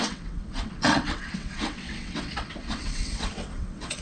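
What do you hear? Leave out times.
People eating at a table: chewing and lip-smacking close by, with a few clinks of a fork and spoon on china plates.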